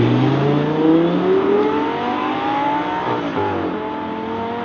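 Audi R8 GT's 5.2-litre V10 accelerating hard away, its note rising through a gear, with an upshift about three and a half seconds in, after which it pulls on in the next gear and fades as the car moves off.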